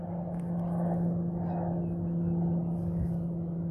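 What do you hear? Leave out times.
A distant aircraft's engine droning steadily.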